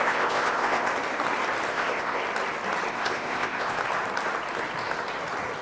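Audience applauding steadily: a dense patter of many hands clapping, easing slightly toward the end.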